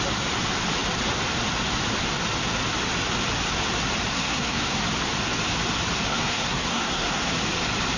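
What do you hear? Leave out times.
Steady cabin noise of an MD-80 airliner in descent: the even rush of air past the fuselage over the hum of its rear-mounted Pratt & Whitney JT8D engines.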